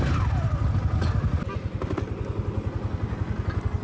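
Motorcycle engine pulling away at low speed, with an even low pulsing beat. It is loudest in the first second and a half, then settles quieter, and there are a couple of sharp clicks.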